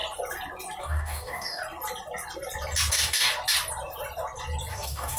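A bird chirping, with a quick run of four or five sharp chirps about two and a half seconds in and fainter scattered chirps around it.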